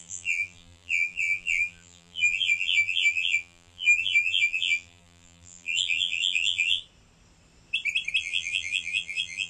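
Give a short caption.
Small birds chirping in short, high, repeated notes.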